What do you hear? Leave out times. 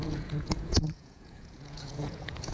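A swarm of wild honeybees buzzing, a steady hum with many scattered clicks and rustles of handling.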